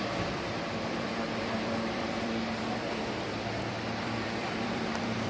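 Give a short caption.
New York City subway train standing at an elevated platform, its onboard equipment giving a steady low electrical hum over a constant mechanical rush.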